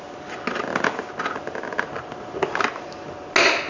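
Plastic door lock bezel being worked out of a door trim panel: faint scraping and small clicks as fingers press its clips, then one sharp snap about three and a half seconds in as the bezel pops free.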